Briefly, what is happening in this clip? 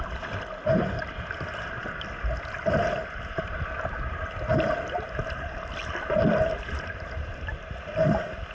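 Muffled underwater water noise around a swimming snorkeler, heard through a submerged camera.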